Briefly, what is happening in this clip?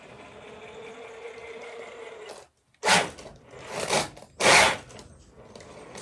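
Electric motor of a scale RC crawler truck whining as it climbs a ramp of loose wooden planks, with its tyres and chassis knocking on the boards.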